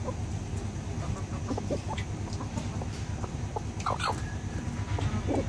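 A flock of chickens clucking softly while feeding, with many short calls scattered through. A louder call comes a little past three and a half seconds in, and another near the end.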